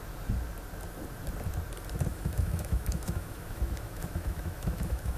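Soft irregular thumps and a few faint clicks over a low steady hum: handling noise at a computer desk, denser from about one and a half seconds in.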